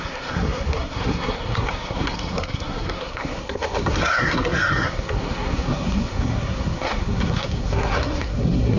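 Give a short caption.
Mountain bike rolling along dirt singletrack.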